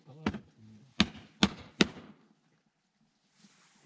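Hands slapping a round of taguella bread dough between the palms to flatten it: four sharp slaps in the first two seconds, then quiet.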